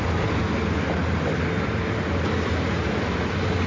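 City street traffic: a steady low rumble of cars and a bus passing on wet asphalt.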